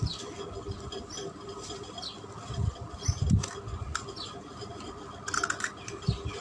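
A small knife cutting a raw green mango by hand over a clay bowl, with soft thumps as pieces drop into the bowl, the loudest about halfway through, and a brief clatter a little before the end.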